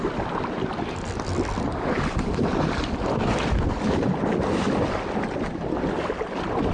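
Water splashing in irregular bursts as a hooked sockeye (red) salmon is pulled in through the shallows, over the steady rush of the river. The splashing is busiest in the middle.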